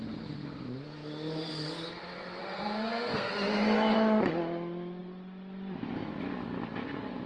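A Ford Fiesta rally car's engine runs hard as the car comes up and passes close by. The note climbs and is loudest about three and a half seconds in, with two sharp cracks around that moment, then falls in pitch as the car pulls away.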